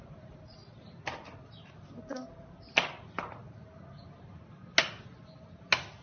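A series of about seven sharp, separate clicks or snaps at uneven intervals, two of them much louder, over a low steady hum.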